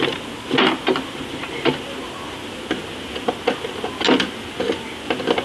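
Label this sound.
hand tools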